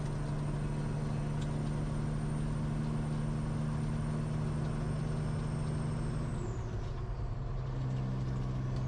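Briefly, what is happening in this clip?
Semi truck's diesel engine running steadily under way.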